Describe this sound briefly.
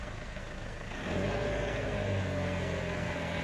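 A 4WD ute's engine revving up and easing off in turn as it crawls through deep mud ruts, with the rush of tyres working in the mud.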